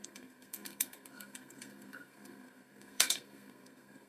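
Light scattered clicks and taps of a spoon and glass against a small stainless-steel saucepan, with a louder clink about three seconds in.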